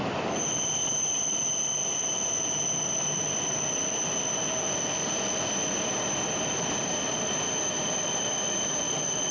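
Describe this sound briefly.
E6-series Komachi shinkansen, coupled to an E5 Hayabusa, pulling slowly into the platform.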